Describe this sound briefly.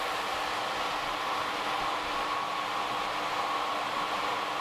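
Small electric CIP pump running steadily, recirculating cleaning solution through a stainless-steel fermentation tank: a constant, even whirring hum with no change in speed.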